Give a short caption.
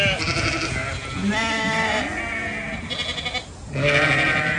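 Zwartbles ewes and lambs bleating over and over, higher and deeper calls following one another and sometimes overlapping, many with a wavering pitch.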